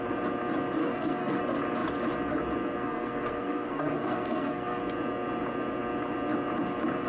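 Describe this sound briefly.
Small metal lathe running with a steady motor and gear hum while the cutting tool trims down the outer edge of a washer.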